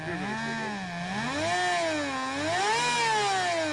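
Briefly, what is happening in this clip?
Supercharged Toyota Supra's 3.0-litre twin-cam straight-six revved up and down over and over.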